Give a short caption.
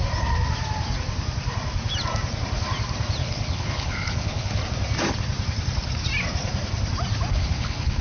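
Outdoor rural ambience: small birds chirping off and on over a steady low rumble, with a few sharp clicks.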